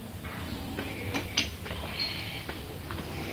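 A metal slotted skimmer ladle clinking and scraping against the inside of a large aluminium cauldron as it moves steaming stew: a few light, separate clicks and clinks, one ringing briefly about one and a half seconds in.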